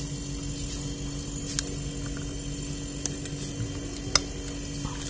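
Refrigerator's hermetic compressor running with a steady hum while locking pliers pinch shut the copper process tube of the charging valve, the system being closed off with the compressor still running. A few light clicks of metal handling, the sharpest about four seconds in.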